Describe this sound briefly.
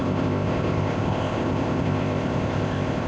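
Steady hum of an MTR M-Train car standing at a platform with its doors open.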